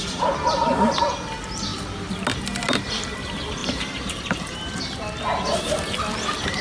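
A wooden spatula stirring marinated sliced shiitake mushrooms in a ceramic bowl: quiet mixing, with two sharp clicks of the spatula against the bowl about half a second apart, a little past two seconds in.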